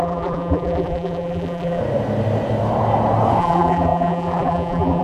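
FPV racing drone's motors and propellers buzzing with wind rush, picked up by its onboard camera, swelling a little in the middle as it banks hard.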